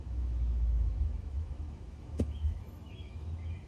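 Wind buffeting the microphone, an uneven low rumble that swells in the first second or so. A single sharp click comes about two and a half seconds in, followed by a few faint high chirps.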